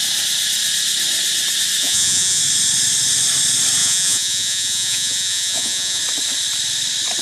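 Steady high-pitched drone of forest insects, stepping louder and quieter a few times.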